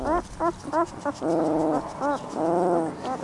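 Newborn puppies whining and squeaking, a quick series of short rising-and-falling squeaks, about three a second, with two longer wavering cries about one and a half and two and a half seconds in.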